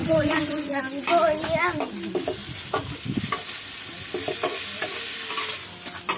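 A metal spatula stirring and scraping sliced tubu shoots in a wok, with a steady frying sizzle and many sharp clicks of the spatula against the pan.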